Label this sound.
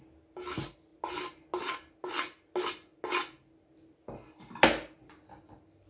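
water pouring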